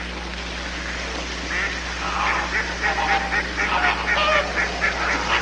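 A crowd of flamingos and mallard ducks calling: many short honks and quacks in quick succession, starting about one and a half seconds in and growing busier, over a steady low hum.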